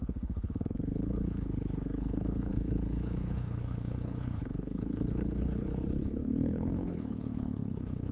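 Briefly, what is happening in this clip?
Rally motorcycle engine running hard, its revs rising and falling over and over as the rider works the throttle.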